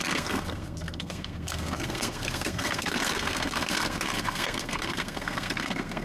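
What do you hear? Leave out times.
Snack-chip bag crinkling as a hand rummages inside it.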